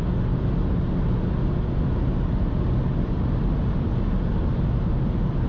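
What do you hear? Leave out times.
Cabin sound of a 2006 BMW 118i's 2.0-litre four-cylinder petrol engine droning at high revs at about 200 km/h, under steady wind and tyre noise.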